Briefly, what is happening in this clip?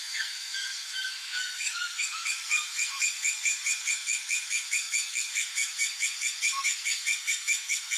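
A pair of red-legged seriemas singing.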